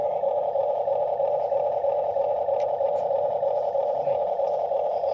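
Huina remote-control toy excavator's electric motors whirring steadily as the boom and bucket move.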